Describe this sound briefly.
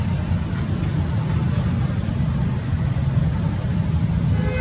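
Steady outdoor background noise.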